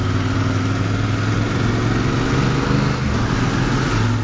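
Yamaha Ténéré 700's parallel-twin engine running steadily under way, with wind noise.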